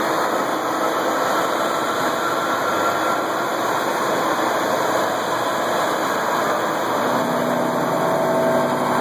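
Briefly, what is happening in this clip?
Machine tool rough-milling the bore of crankshaft bearing half-shells with an indexable-insert milling cutter: steady spindle and cutting noise.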